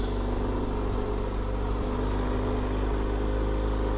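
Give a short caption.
BMW R1250GS boxer-twin engine running steadily as the motorcycle cruises, mixed with wind and road noise.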